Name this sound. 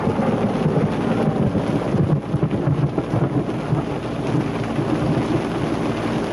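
rain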